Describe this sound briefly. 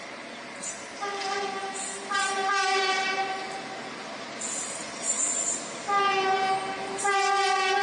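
EMD GL8 (Tunisian DF-class) diesel-electric locomotive sounding its horn in two long blasts.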